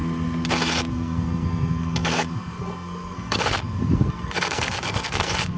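MIG welder arc, a Magnum MIG 210 Synergia burning flux-cored wire, crackling in short bursts as tack welds are laid: three brief ones and then a longer burst of about a second near the end.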